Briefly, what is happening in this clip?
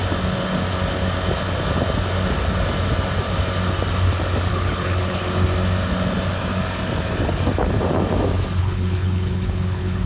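Small Mercury outboard motor running steadily, pushing a small inflatable boat along, with rushing water from the wake and wind on the microphone.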